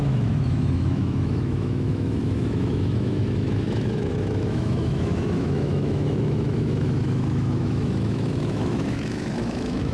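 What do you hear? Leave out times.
A column of motorcycles riding past one after another, several engines running at once, their pitches rising and falling as bikes pull by.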